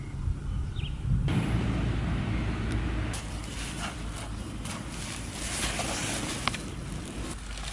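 A low rumble of wind on the microphone. About a second in it gives way to the rustling of a fabric backpack and camping gear being handled in dry grass, with scattered sharp clicks.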